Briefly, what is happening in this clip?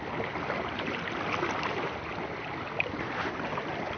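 Flowing floodwater.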